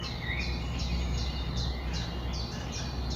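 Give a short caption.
Nature ambience of small birds chirping.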